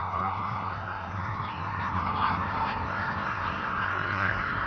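Sawangan kite hummers on flying kites droning together, several steady tones sounding at once, with a slight waver.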